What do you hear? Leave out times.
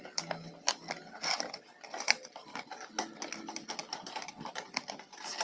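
Rigid plastic container and lid being handled: scattered sharp clicks and knocks of the plastic rim, with plastic film crinkling as it is peeled.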